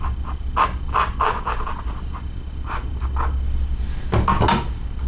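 Paintbrush stroking and dabbing on wet watercolour paper: a run of short scratchy strokes, then a louder double stroke about four and a half seconds in, over a steady low hum.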